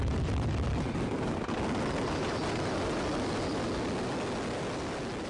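Dense, continuous roar and crackle of a big mass of fireworks going off at once, with a heavy rumble for about the first second, then a hissing crackle that slowly fades toward the end.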